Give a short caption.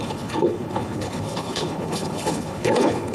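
Metal parts on a go-kart's steel rear axle being handled and fitted by hand: a handful of irregular clinks, knocks and short scrapes as the brake disc carrier and fittings are slid and positioned on the axle.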